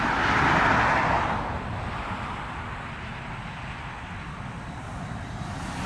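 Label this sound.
traffic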